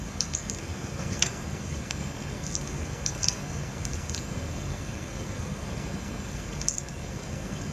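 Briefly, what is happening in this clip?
Close-miked chewing of soft, sticky glutinous-rice kuih.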